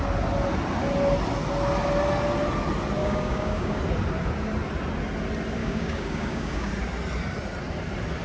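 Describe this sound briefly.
City street traffic: cars and motor scooters running past in a steady rumble.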